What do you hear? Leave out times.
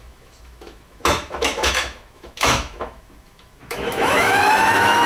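Electric stand mixer: a few clicks and knocks as its head and bowl are handled.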